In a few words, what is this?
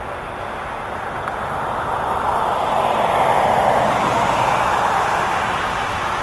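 jet airliner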